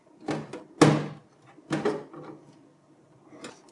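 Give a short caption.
ATX and P4 power-supply connectors being unlatched and pulled off a PC motherboard: a handful of short plastic clicks and knocks.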